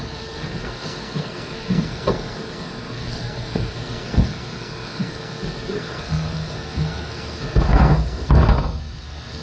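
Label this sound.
air tool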